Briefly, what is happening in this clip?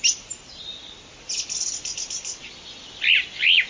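A songbird singing in varied phrases: runs of quick, high chirps, some in rapid trills, mixed with short whistled notes, with brief pauses between phrases.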